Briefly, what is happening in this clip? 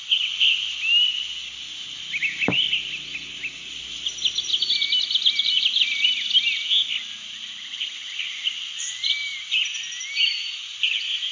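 Nature ambience of many small creatures chirping and trilling in a dense, continuous chorus of short, high calls.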